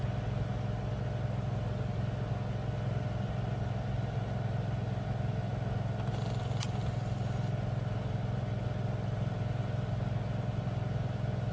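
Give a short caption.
Heavy truck diesel engines running steadily under load as one truck, via an excavator's bucket, hauls another up an icy slope.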